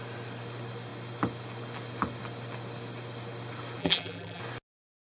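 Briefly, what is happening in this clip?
Felting needle stabbing blue wool against a bristle-brush felting mat: a scattering of soft, irregular clicks.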